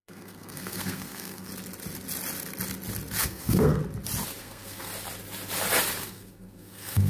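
Wrapping paper crinkling as a paper-wrapped wheel of goat cheese is cut with a knife and handled, with a louder knock just before the middle. A low, pulsing hum starts near the end.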